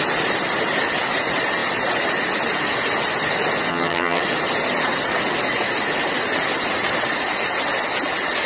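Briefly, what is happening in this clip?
Steady chorus of insects chirring, over a continuous hiss, with a fast-pulsing very high buzz on top; unchanging throughout.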